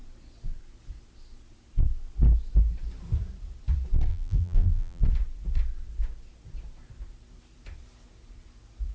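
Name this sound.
footsteps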